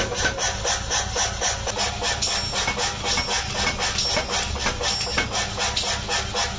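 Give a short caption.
Power hammer forging a red-hot steel block.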